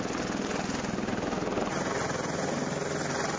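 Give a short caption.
MV-22B Osprey tiltrotor in helicopter mode, its two proprotors and turboshaft engines running loud and steady with a rapid rotor beat as it hovers just off the runway.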